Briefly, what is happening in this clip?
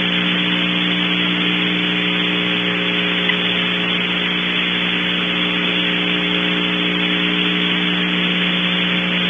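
Steady electrical hum and hiss from a nest-cam's audio feed, with two or three faint ticks.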